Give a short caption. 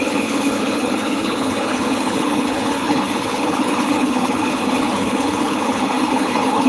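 Domestic atta chakki flour mill running steadily, its electric motor and grinder milling grain into flour with a constant hum and whir. The mill is back in working order after a repair.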